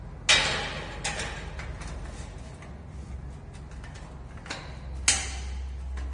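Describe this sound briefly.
Sharp knocks on steel gate tubing as the parts are set into alignment.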